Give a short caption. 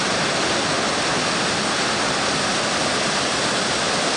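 A loud, steady rushing noise, even from low to very high pitch and unchanging throughout, which sets in and stops abruptly.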